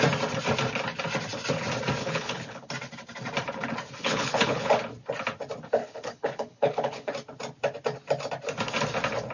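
Hand scrubbing the inside of a vanity drawer with a cloth, repeated rubbing strokes, to clean off a dried spill.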